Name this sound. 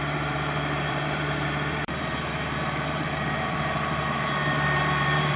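combine harvester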